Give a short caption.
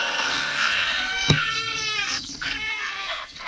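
Taut fishing line creaking and squealing as it is dragged through river weed while a carp is played: a continuous run of wavering, squeaky tones.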